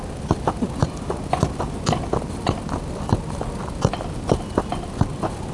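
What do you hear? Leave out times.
A football being juggled.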